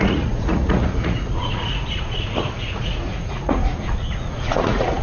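Scattered rustles and knocks of plastic tank-liner sheeting being handled, a denser cluster near the end, over faint bird chirps and a steady high insect whine.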